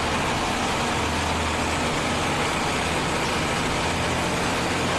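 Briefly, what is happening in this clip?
Mercedes-Benz diesel bus engine running steadily.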